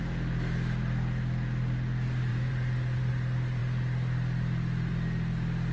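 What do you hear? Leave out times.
A Volute sludge dewatering screw press installation running, giving a steady low machine hum that holds level throughout.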